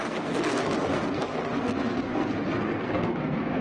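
Panavia Tornado's twin RB199 turbofans in afterburner during a low, fast pass: a loud, steady jet roar with crackling that thins out after about two seconds as the jet pulls away.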